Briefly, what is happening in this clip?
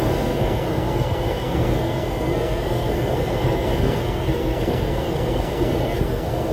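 Cabin of an ATL SkyTrain people mover (a rubber-tyred Mitsubishi Crystal Mover) running at speed along its guideway: a steady low rumble with a few held tones from the drive.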